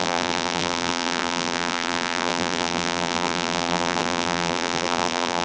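Ryobi 1500 PSI battery-powered pressure washer spraying a car, a steady hiss of water spray against the body panels as foam is rinsed off.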